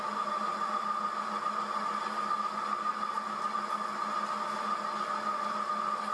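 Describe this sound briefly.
Metal lathe running under power feed, a boring bar cutting the inside of the bore of a spinning metal plate, with a steady high whine and a low hum.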